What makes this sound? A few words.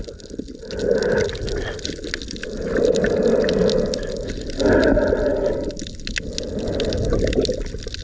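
water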